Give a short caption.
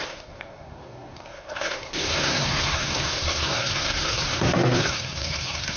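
Tap water running and splashing into a plastic bowl of soaked black-eyed beans as they are stirred to loosen the skins. The cloudy water with the floating skins is poured off through a stainless-steel sieve in the sink. There are a few sharp knocks of the bowl and utensils against the sink.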